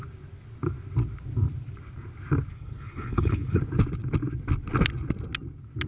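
Low rumble of wind and rushing water on a board-mounted action camera as a windsurf foil board skims over choppy water. Many sharp splashes and ticks of chop and spray strike the board and camera, growing thicker in the second half.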